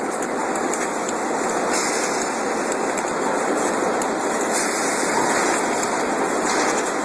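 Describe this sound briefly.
Concrete spun pile cage welding machine running and welding the spiral wire onto a rotating rebar cage: a steady, dense, hissing noise with no clear rhythm or pitch.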